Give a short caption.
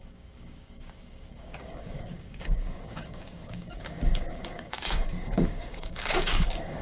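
Foil wrapper of a Panini Elite Extra Edition baseball card pack being torn open and crinkled.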